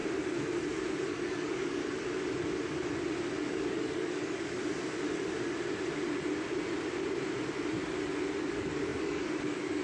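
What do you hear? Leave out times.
Christ car wash drying blowers running steadily: a loud, even rush of air over a strong low hum.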